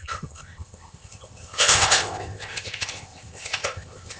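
Aloo pakora deep-frying in hot oil in a kadhai, with continual sizzling and fine crackling. About two seconds in comes a brief, louder rush of noise.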